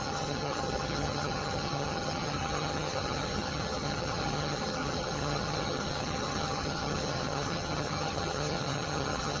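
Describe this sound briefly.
Steady machine noise with a constant whine, like a fan or motor running.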